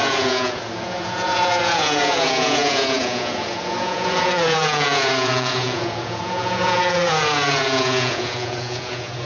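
Racing motorcycles passing at high revs on the circuit, one after another: about three swells as bikes go by, the engine pitch climbing and then sliding down with each pass.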